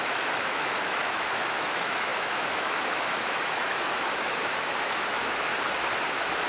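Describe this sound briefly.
Steady rushing of a shallow river flowing over a stony bed.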